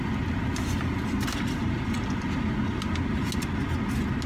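Steady low rumble of a car cabin, the vehicle's engine and road noise, with a few light clicks scattered through it.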